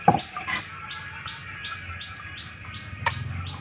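A small bird chirping over and over, evenly, about three high chirps a second. Two sharp clicks cut in, about a third of a second in and again near the end.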